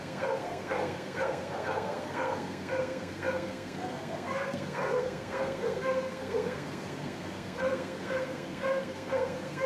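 Dogs barking in a shelter's kennel block, a steady run of short barks about two a second with no break.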